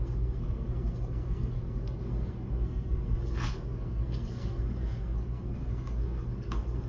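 Kitten licking its fur while grooming: a few soft, wet licking clicks, the clearest about three and a half seconds in and a pair near the end, over a steady low hum.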